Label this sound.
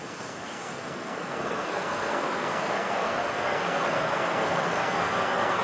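traffic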